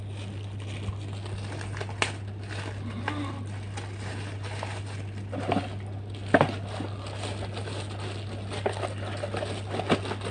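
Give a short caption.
Clear plastic packaging crinkling and rustling as it is handled, with a few sharp clicks and knocks, over a steady low hum.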